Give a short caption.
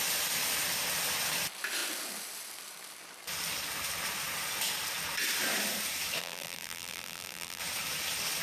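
Eggplant and minced beef in sauce sizzling in a wok, stirred and scooped with a spatula that scrapes and knocks several times.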